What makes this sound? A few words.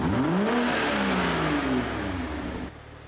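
car exhaust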